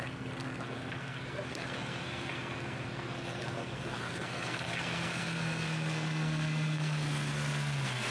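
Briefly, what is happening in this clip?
Outboard motor driving a GROM EVO 350 inflatable boat at planing speed, with the hiss of spray off the hull.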